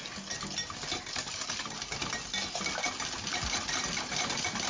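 Wire balloon whisk beating eggs and sugar in a glass bowl: a rapid, steady patter of wires clicking and scraping against the glass.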